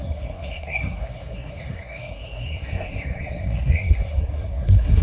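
Wild birds chirping and calling, with short gliding notes, over a steady low rumble that grows louder about three and a half seconds in.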